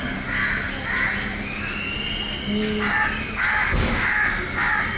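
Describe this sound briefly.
Animal calls.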